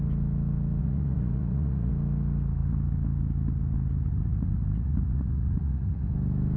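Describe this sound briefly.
Yamaha MT-07's parallel-twin engine, fitted with an Akrapovic exhaust, running under steady throttle while ridden, its note dipping briefly a few times as the throttle is eased and picked up again.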